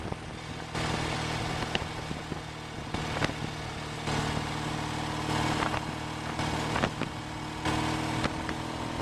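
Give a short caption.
BSA A65 650 cc parallel-twin engine, freshly rebuilt and being run in, pulling away.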